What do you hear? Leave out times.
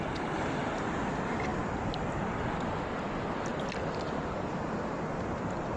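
Steady wash of sea water and wind around an inner-tube float at sea.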